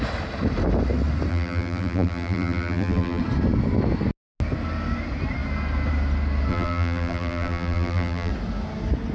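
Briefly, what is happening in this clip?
Diesel engines of heavy earthmoving equipment (dump trucks and a wheel loader) running and changing pitch, with scattered knocks and clatter.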